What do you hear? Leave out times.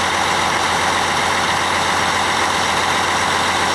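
600 HP John Deere diesel engine of a hydrostatically driven boom pump truck running at a steady speed, with a thin steady whine over the engine's hum.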